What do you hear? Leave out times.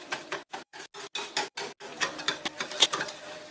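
Egg, sugar and ghee being beaten by hand in a bowl.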